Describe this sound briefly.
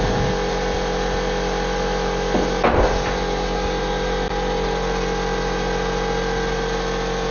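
Small air compressor running steadily, with the hiss of air through a gravity-feed spray gun spraying wall paint.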